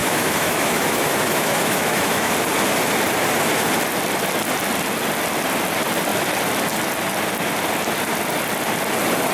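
Heavy rain falling steadily, a loud even hiss that eases slightly about four seconds in.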